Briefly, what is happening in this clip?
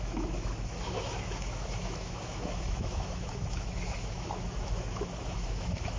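Small sea waves lapping and splashing over rocks, with a low steady rumble underneath.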